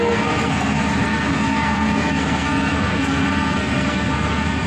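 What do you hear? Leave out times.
Diesel freight train passing.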